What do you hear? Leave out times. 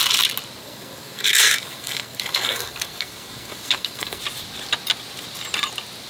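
Camp coffee gear being handled: clinks and clicks of metal cups, a portable espresso press and coffee containers being set down and opened.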